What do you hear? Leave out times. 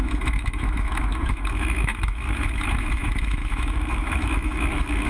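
Mountain bike riding over a dirt singletrack, heard from a handlebar-mounted camera: a steady loud rumble of wind and trail vibration with constant rattling and clattering of the bike over bumps.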